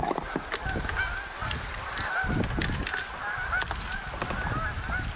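A flock of Canada geese honking, many short calls overlapping one another, over a low rumble.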